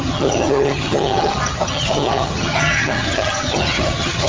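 Chickens clucking, many short calls overlapping irregularly.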